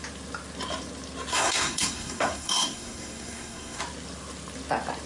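Onions and green chillies frying gently in oil in an aluminium pressure cooker, a steady sizzle, as a metal spatula stirs and scrapes them. It clatters sharply against the pot a few times around one and a half to two and a half seconds in and once more near the end.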